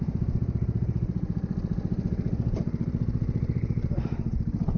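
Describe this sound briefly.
Go-kart's small engine idling with a fast, even chugging while the kart sits stopped against the tyre barrier.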